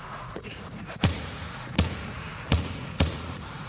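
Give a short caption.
Basketball dribbled on a gym floor.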